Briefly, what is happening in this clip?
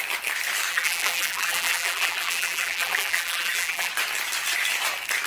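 Ice cubes rattling inside a cocktail shaker as a drink is shaken.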